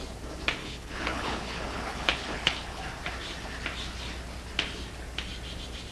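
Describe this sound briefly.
Chalk writing on a chalkboard: a series of sharp taps as the chalk strikes the board, with light scratching strokes between them.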